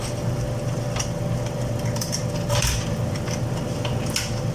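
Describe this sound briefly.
Sparse light clicks and taps of hands working inside an opened pulse oximeter's plastic case and circuit boards.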